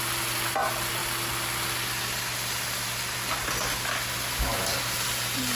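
Pasta, vegetables and sauce sizzling in a hot wok over a gas flame, with a sharp clack about half a second in and a few lighter clicks of utensils on the wok later. The sizzle grows louder near the end as the food is tossed with tongs.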